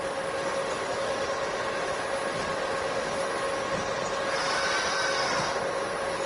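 A steady hum with a constant tone runs throughout. About four and a half seconds in, a higher whine comes up for roughly a second as the joint motors of the Yaskawa Motoman HC10DT collaborative robot arm drive it toward its next point.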